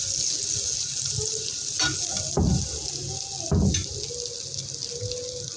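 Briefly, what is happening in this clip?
Butter sizzling as it melts and foams in a preheated nonstick frying pan, with a few short knocks along the way.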